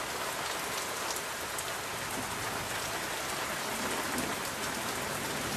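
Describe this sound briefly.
Steady heavy rain that cuts in abruptly.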